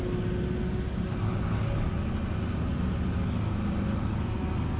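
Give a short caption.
Tractor engine under load pulling a forage harvester chopping standing corn for silage, a steady heavy drone heard from inside the cab.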